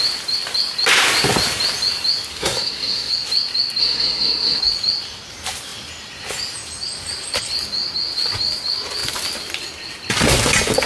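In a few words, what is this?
knocking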